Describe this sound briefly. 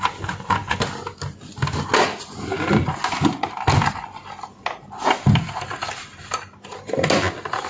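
Plastic parts of a steam iron being handled and fitted back together during reassembly: scattered clicks, knocks and rattles.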